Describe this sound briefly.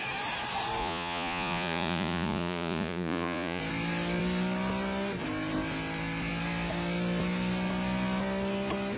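Ferrari 275 GTB V12 engine driven hard through the gears: the revs climb and drop sharply with each gear change several times.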